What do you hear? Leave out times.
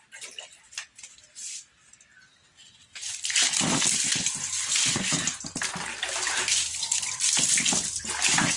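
Sandpaper rubbed by hand in quick back-and-forth strokes over a plastic monoblock chair, stripping its chalky, weathered top layer. The scratching comes in spells with several pauses.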